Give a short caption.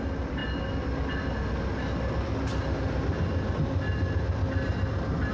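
An Amtrak passenger train passing, a steady rumble of wheels on rail that grows louder.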